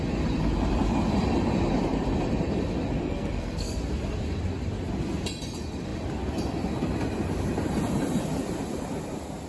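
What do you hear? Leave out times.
Freight train cars rolling past close by: a steady heavy rumble of steel wheels on the rails.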